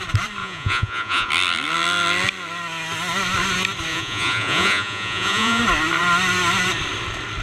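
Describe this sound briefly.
KTM 125 two-stroke motocross engine heard on board while being raced, revving up and dropping back again and again as the bike is ridden through corners and down straights, the pitch climbing with each gear and falling off on the brakes.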